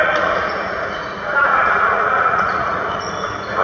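Basketball arena crowd noise, a steady murmur of many voices, heard through a TV speaker, dipping a little in the middle.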